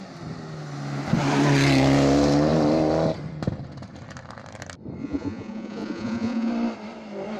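Rally cars' engines at high revs on a hillclimb: one car passes close at full throttle, loudest about one to three seconds in, and cuts off abruptly; then another car's engine builds louder near the end.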